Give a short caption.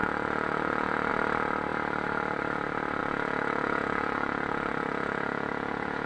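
Single motorcycle engine running under way on a dirt road, the throttle rising and easing.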